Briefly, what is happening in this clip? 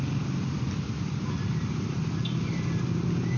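Street traffic on a wet road: motorcycle and motorcycle-tricycle engines running nearby with tyre hiss.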